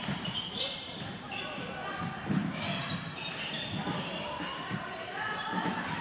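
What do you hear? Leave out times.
Floorball play in a large hall: sticks clacking on the plastic ball and on the court floor and players' shoes on the court, in frequent short sharp clicks, with players' voices calling out and echoing.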